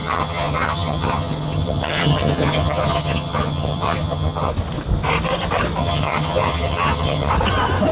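A dog panting and whining in excitement as it leaps at a hanging tug toy, with short irregular sounds throughout and one louder cry about two seconds in.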